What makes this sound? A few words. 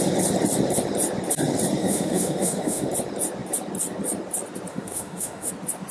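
brush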